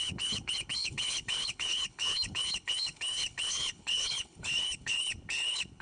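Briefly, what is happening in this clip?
Juvenile osprey squealing.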